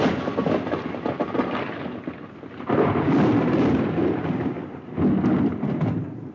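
Thunder rolling in three peals: a sudden crash right at the start, then fresh rumbles about two and a half and four and a half seconds in, dying away toward the end.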